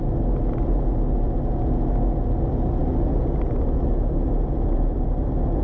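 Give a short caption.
Steady low rumble inside a car's cabin while cruising on a highway: engine hum and tyre noise on the road, unchanging throughout.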